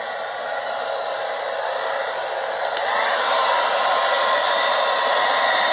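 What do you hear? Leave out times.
Hand-held hair dryer switched on with a click and blowing.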